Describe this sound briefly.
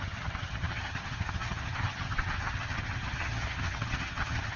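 Sugarcane field burning: a dense, steady crackling of burning cane leaves and stalks, with a steady low rumble underneath.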